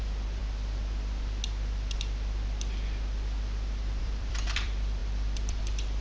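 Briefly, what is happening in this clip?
A steady low electrical hum with scattered faint, sharp clicks.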